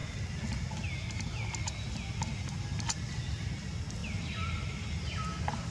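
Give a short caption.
Infant macaque crying.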